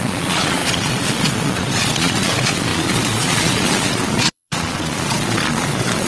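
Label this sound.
leaves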